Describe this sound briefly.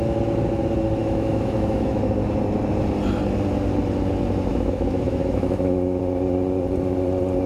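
Kawasaki Z900SE's inline-four engine running at a steady cruise. Its note climbs slowly.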